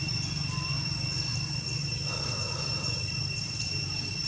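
Steady high-pitched insect drone, holding the same pitch throughout, over a low steady hum.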